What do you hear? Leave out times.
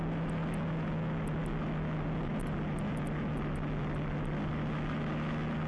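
Sport motorcycle engine running hard at high, near-steady revs on a high-speed run, heard from the bike under heavy wind rush.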